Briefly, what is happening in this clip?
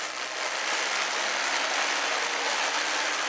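A modified pulling tractor's big multi-cylinder engine idling steadily.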